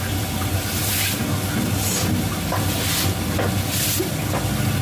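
Stir-fried vegetables in sauce sizzling in a pan over a gas flame: a steady low hum with short hissing bursts about once a second, and a few light clicks in the second half.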